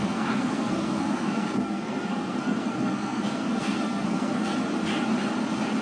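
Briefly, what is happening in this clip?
Steady, loud low rumble of background machinery, with a few light clicks and taps over it.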